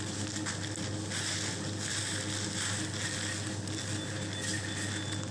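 Thin plastic produce bags of fresh herbs crinkling and rustling as they are handled, over a steady low hum.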